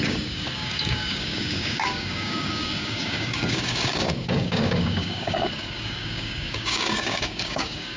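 A short-handled metal hoe striking and scraping packed soil and broken brick, with chinking of loose rubble. The strikes come at irregular intervals; the loudest fall about three and a half and four and a half seconds in and again about six and a half seconds in.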